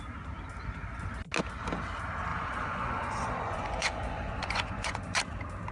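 Hard plastic parts of a Colop Printer 30 self-inking stamp clicking as they are handled: a few sharp clicks, the loudest about one and a half seconds in and a cluster of three between three and a half and five and a half seconds in. A steady hum runs beneath.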